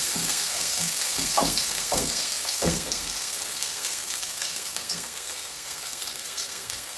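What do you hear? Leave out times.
Sliced onions sizzling in a non-stick frying pan on a gas hob, with a wooden spatula knocking and scraping against the pan as they are stirred.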